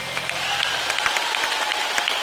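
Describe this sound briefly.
Scattered applause from an audience.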